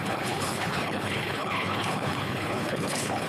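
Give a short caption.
Small wood and twig campfire crackling.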